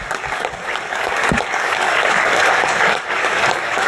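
Audience applauding at the close of a talk: scattered separate claps that build into full, steady applause by about two seconds in.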